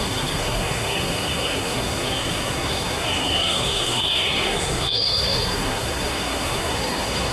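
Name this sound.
bird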